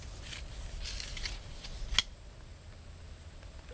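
Steady high-pitched drone of insects, with soft rustling and one sharp click about two seconds in.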